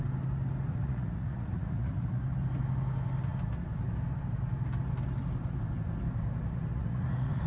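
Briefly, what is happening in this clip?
1986 Ford LTL 9000's Caterpillar diesel engine heard from inside the cab, running steadily under load on the road.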